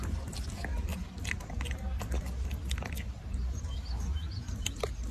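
Macaque biting and chewing a banana: scattered soft mouth clicks and smacks over a steady low rumble.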